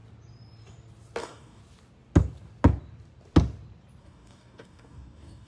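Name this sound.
knocks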